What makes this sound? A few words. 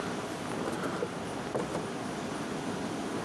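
barcode scanner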